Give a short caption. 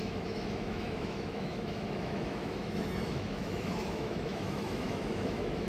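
Seoul Line 1 subway car running, heard from inside the car: a steady low rumble of wheels and running gear.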